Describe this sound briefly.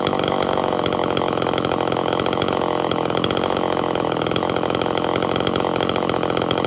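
Homelite two-stroke chainsaw running at a steady speed.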